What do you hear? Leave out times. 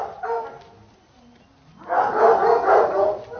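A pack of foxhounds barking and yelping.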